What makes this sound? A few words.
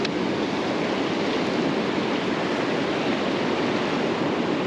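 surf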